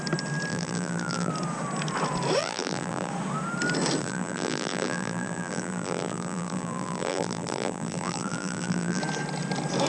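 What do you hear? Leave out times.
A siren wails faintly, its pitch rising quickly, holding.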